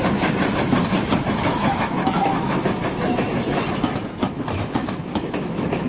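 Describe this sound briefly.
Two GWR steam tank engines, 6400-class pannier tank 6430 and 4500-class small prairie 4566, double-heading a departing train, their exhaust beats coming fast and growing louder as they approach and pass.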